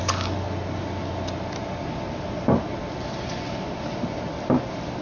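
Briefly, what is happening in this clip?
Wooden spoon scooping thick banana bread batter from a metal bowl into a glass loaf pan.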